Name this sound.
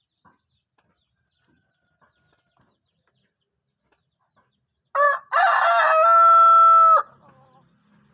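rooster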